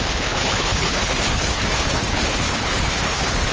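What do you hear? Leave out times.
Steady, even hiss of heavy rain, spread evenly from low to high pitches with no separate drops or thunder.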